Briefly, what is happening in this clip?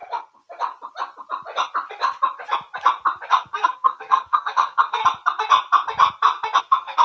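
Chukar partridge calling.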